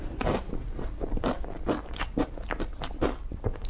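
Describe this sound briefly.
Close-miked biting and chewing of soft chilled filled buns (ice bread): many small mouth clicks and noisy chewing strokes.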